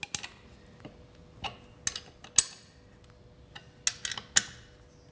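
Irregular sharp metallic clicks and clinks of a spanner and bolts as a steel mounting bracket is bolted onto an airflow meter, about ten knocks spread unevenly with short gaps between.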